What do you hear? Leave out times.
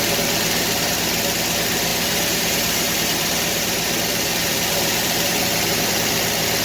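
Engine-powered circular sawmill cutting pine.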